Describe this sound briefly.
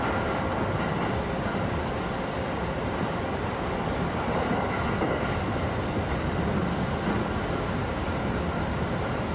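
Interior running noise of a Joban Line rapid commuter train car moving at speed: a steady rumble of wheels on rail with some clickety-clack.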